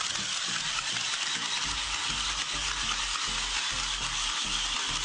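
Battling toy mechanisms running in a steady fast mechanical clicking and whirring. A low pulsing hum joins about two seconds in.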